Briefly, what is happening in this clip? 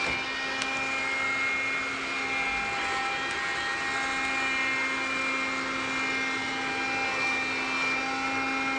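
iRobot Scooba floor-washing robot running on a tiled floor: a steady motor whine and hum made of several pitched tones, dipping briefly now and then as it works, with a few faint clicks.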